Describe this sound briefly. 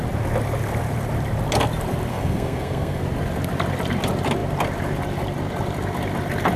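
Small boat's motor running steadily at low speed, a low even hum.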